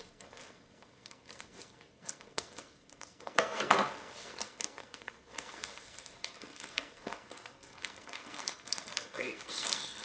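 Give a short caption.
Crinkling and rustling of a shipping package being opened by hand, with irregular crackles and a couple of louder rustles.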